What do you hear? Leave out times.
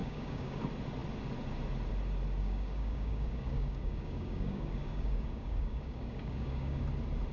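Cabin noise of a Subaru BRZ driving on a city street: steady tyre and road rumble with its flat-four boxer engine underneath.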